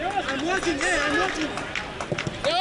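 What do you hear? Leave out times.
Players calling out short shouts to one another on a football pitch with no crowd.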